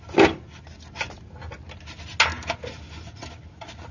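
Close handling noise, rubbing and scraping against the microphone as the phone is moved around the engine bay. Two sudden louder knocks come about half a second and two and a half seconds in.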